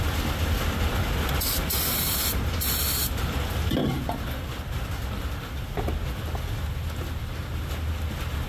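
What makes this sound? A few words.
aerosol spray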